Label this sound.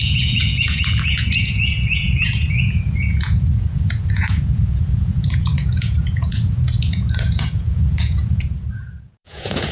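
songbird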